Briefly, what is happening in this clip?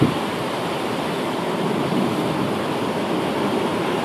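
Storm-driven surf breaking and churning against rocky sea cliffs, with seawater pouring back off the rock ledges: a steady rushing wash that slowly swells and eases as the sets come in.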